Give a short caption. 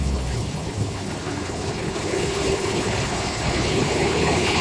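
Diesel engine of a 2012 New Flyer D60LFR articulated bus pulling away from a stop.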